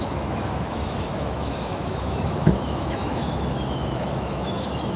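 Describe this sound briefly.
Small birds chirping: short, high, downward-sweeping calls scattered throughout, over steady background noise.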